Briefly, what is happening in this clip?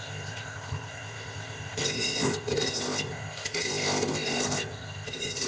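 An electric motor spinning a sanding disc runs with a steady low hum.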